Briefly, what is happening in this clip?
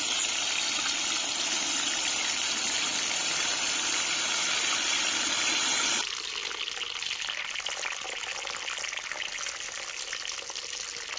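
Chicken 65 pieces deep-frying in hot oil: a steady, hissing sizzle.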